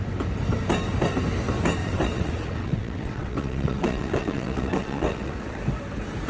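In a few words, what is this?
passenger train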